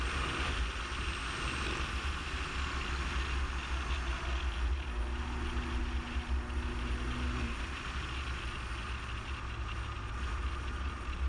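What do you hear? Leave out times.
Ford Focus ST being driven at speed, heard from a camera mounted low on the outside of the car: a heavy, steady rumble of wind on the microphone and road roar over the engine.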